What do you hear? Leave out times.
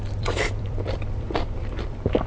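Close-miked eating: biting into and chewing soft, sauce-glazed braised meat as it is torn apart by hand, a dense irregular run of wet clicks and smacks. A steady low hum lies underneath.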